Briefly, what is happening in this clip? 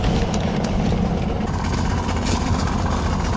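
Small boat's outboard motor running steadily at an even pitch.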